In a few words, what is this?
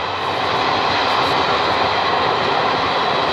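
train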